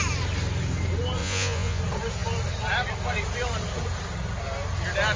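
Boat engine running with a steady low rumble, mixed with wind on the microphone, under intermittent voices.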